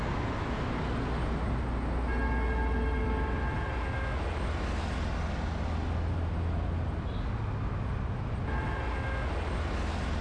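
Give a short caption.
Heavy road traffic passing close by: diesel trucks, including tank trucks, go by with engine hum and tyre noise, mixed with motorbikes and cars.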